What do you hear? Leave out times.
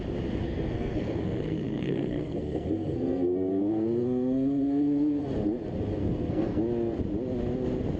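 Motocross dirt bike engine heard close up from a camera mounted on the bike, revving hard with its pitch climbing and dropping again and again as the rider works the throttle and gears through the track's straights and corners.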